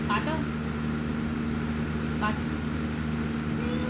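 A steady low mechanical hum runs throughout, with a person saying a short word twice, about half a second in and again about two and a half seconds in.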